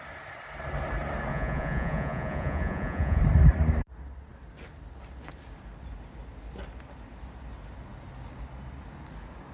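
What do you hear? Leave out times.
Trains passing a station platform in cut-together clips.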